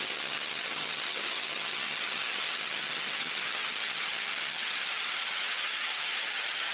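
Snail bait pellets pouring from a bulk bag into a steel spreader hopper: a steady, loud hiss.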